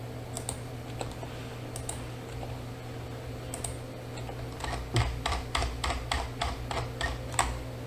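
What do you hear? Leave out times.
Computer keyboard keys being pressed: a few scattered clicks.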